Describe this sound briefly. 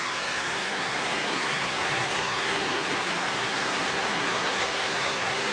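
A 1957 postwar model electric diesel locomotive pulling a heavy freight train around the track: the steady whir and rumble of metal wheels on rail and the running motor, with a faint hum.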